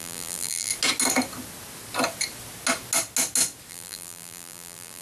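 A steel wrench clinking against the lathe's steel tool post and boring-bar holder as the tool is set on center: a cluster of clinks about a second in, then four sharp clinks in quick succession about three seconds in.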